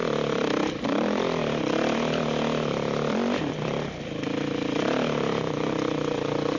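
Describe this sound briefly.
Four-stroke dirt bike engine ridden hard along a dirt trail, revving up and dropping off again and again as the throttle is worked and gears change.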